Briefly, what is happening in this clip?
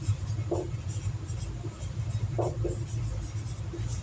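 Marker pen writing on a whiteboard: short, scattered strokes.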